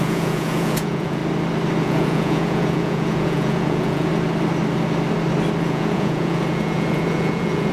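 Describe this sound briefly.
Sawmill machinery running steadily: a constant low drone with a faint high whine, and a few brief knocks.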